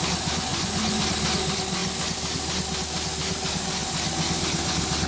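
Steam hissing steadily out of the open blowdown valves on the cylinder of a small Nat steam engine while it runs, with a faint quick pulsing of the engine's strokes through the hiss.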